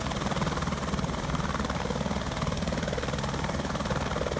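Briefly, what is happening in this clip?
Turbine helicopter hovering low with a steady rotor chop and engine whine.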